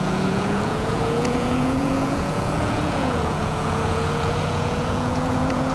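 Steady freeway traffic noise, with one vehicle's engine rising slowly in pitch, falling back about two and a half seconds in, then rising again.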